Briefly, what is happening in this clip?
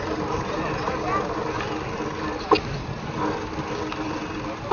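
Passers-by talking over a steady low rumble and hum.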